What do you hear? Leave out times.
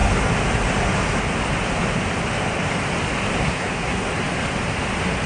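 Steady rushing of a waterfall in full flow and the rapids below it.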